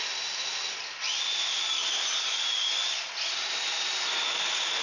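Grave Digger Trax RC truck's small electric drive motor whining at a high pitch, cutting out briefly about a second in and again a little past three seconds.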